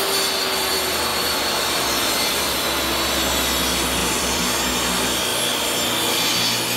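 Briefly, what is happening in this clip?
Portable jobsite table saw ripping a hardwood flooring plank in two cuts. The motor's whine sags in pitch while the blade is in the wood and climbs back when it runs free.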